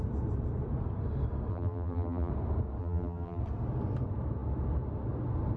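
Steady road and tyre rumble of a car travelling at highway speed, heard from inside the cabin.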